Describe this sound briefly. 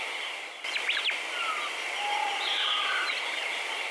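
Recorded birdsong.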